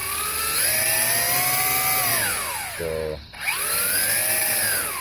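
Motors of a JJRC H26D toy quadcopter whining as the throttle is pushed up and let off twice, each time rising in pitch, holding, then falling away. All four propellers are spinning clockwise after a motor swap, so the drone makes no lift and stays on the ground.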